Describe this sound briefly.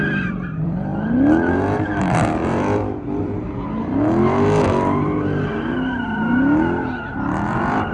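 Cars drifting and doing donuts: engines revving up and falling back again and again.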